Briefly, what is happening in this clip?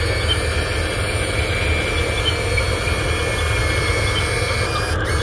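Outdoor riverside ambience: a low rumble of wind on the microphone and small birds chirping now and then, with a faint steady high whine throughout.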